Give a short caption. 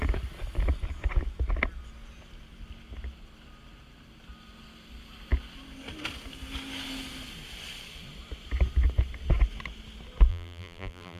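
Jet ski engine running steadily under way, heard from a camera mounted on the craft, with loud bursts of low buffeting from wind and water hitting it a few times.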